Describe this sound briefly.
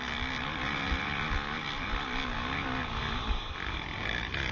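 Motocross bike engine at racing speed, revving up and easing off over and over.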